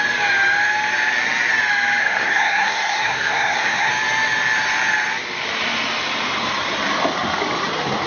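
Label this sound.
polisher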